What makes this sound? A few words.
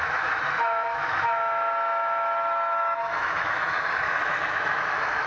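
train horn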